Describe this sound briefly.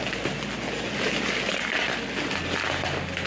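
Plastic parcel packaging crinkling and rustling as it is handled and pulled open, with scattered sharp crackles.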